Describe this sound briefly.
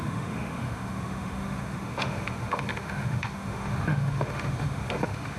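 Motorcycle engine idling with a steady low hum.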